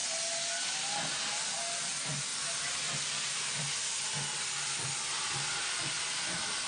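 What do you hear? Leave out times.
Steam hissing from an SE&CR H class tank locomotive.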